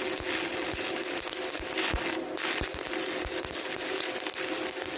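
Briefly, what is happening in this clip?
Stick-welding arc of a 1/8-inch E7018 electrode laying a vertical-up filler pass on steel plate: a steady crackling sizzle dotted with sharp pops, over a steady tone.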